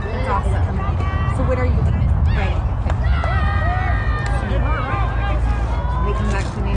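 Several high-pitched voices shouting and calling out at a distance, with a loud call right at the start, over a steady low rumble.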